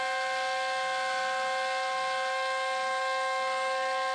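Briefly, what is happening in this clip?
Diesel locomotive's air horn held in one long, loud, steady blast.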